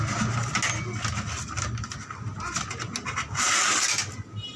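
Thin steel blade of a homemade flexible sword, ground from an old hand saw, scratching and rubbing over paper pages. About three and a half seconds in it slashes through the paper in one loud swipe lasting about half a second.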